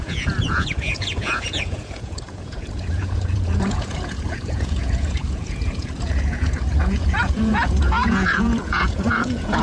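A flock of ducks quacking: a quick run of calls in the first two seconds, then a quieter spell, then a denser chorus of quacks from about seven seconds in until near the end.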